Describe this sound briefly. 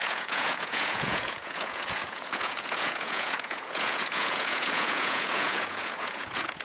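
Black plastic sheeting crinkling and rustling in irregular bursts as two German Shepherd puppies scramble over it.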